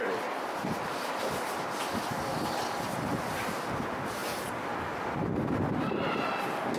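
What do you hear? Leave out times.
Sheets of printed photo paper being handled and shuffled over a cardboard box, with wind on the microphone.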